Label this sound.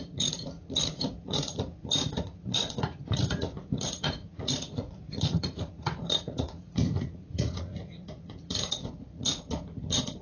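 ratchet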